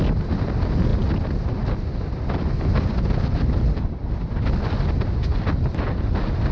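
Wind buffeting the camera's microphone of a 250 cc motorcycle riding a loose gravel track, with the bike's engine and the tyres on gravel under it. Short knocks from stones and bumps come through here and there.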